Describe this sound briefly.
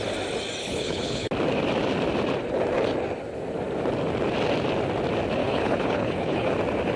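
Steady wind rush and road noise on a moving bicycle's camera microphone.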